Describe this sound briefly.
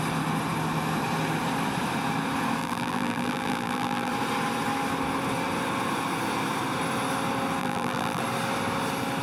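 John Deere T560 combine harvester running steadily under load as it cuts and threshes a crop, a continuous engine and machinery drone.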